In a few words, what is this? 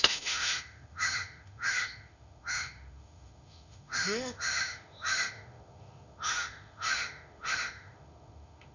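crow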